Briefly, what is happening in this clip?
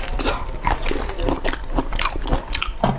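Close-up eating sounds of whole shell-on prawns being bitten and chewed, with many small, irregular crunches and clicks of shell.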